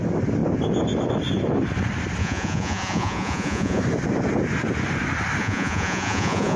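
Wind buffeting the microphone over the noise of road traffic, with a car driving past near the middle. About a second in come a few short, high beeps.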